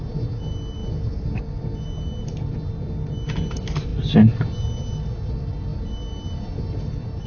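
A few faint computer keyboard clicks as fill percentages are typed into a ship's loading computer, over a steady low room hum. A short vocal sound cuts in about halfway through.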